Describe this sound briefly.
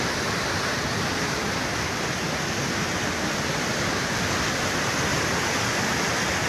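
White water of a mountain stream rushing and splashing over boulders in a cascade: a steady, unbroken rush of water.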